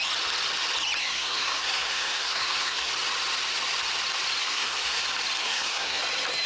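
DeWalt DCD800 compact brushless drill on speed 1 boring a 1¼-inch Spyder self-feeding spade bit through a 4x4: the motor runs steadily under heavy load while the bit cuts the wood, with a thin high whine near the end.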